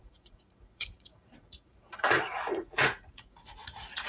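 A few separate clicks and taps from a computer keyboard and mouse as a value is entered, the loudest about three seconds in.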